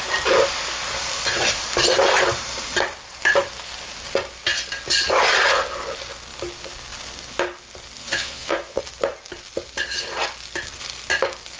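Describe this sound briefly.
Fried rice sizzling in an electric hot pot while a metal spoon stirs and scrapes it around the pan, with frequent clicks and scrapes of the spoon on the pan.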